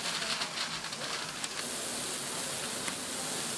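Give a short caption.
Beef patties sizzling steadily on a flat-top griddle.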